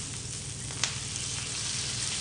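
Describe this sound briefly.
Vegetable slices sizzling on a hot steel teppanyaki griddle, with a few sharp clinks of the metal spatula and fork against the plate.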